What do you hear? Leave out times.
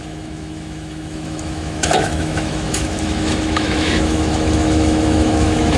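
Motorboat engine running with a steady hum, growing gradually louder as the boat approaches.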